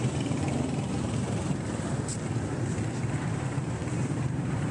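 Street traffic, a steady low rumble of motor vehicles with no single engine standing out.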